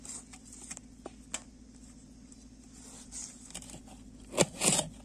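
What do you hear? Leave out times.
Kitchen knife slicing tomatoes and green chillies over a steel plate: irregular clicks and scrapes as the blade cuts through and meets the metal.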